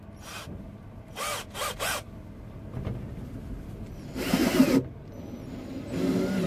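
Cordless drill fitted with a step drill bit: several short trigger bursts, the motor spinning up and winding down each time, then from about six seconds in it runs steadily while boring into the wooden side of an oud.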